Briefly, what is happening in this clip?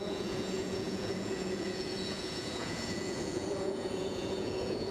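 Cars of a CP freight train rolling steadily across a steel trestle bridge: a continuous rumble of steel wheels on rail, with high, sustained wheel squeals that drift in pitch and come and go.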